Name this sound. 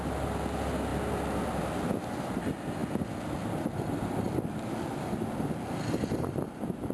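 wind noise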